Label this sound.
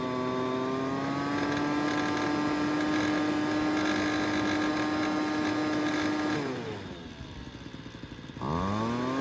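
leaf blower engine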